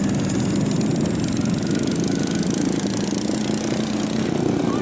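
Engines of several ride-on racing lawn mowers running together, a steady, dense engine sound.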